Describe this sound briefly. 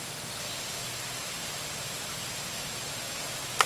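Outdoor ambience with a steady hiss.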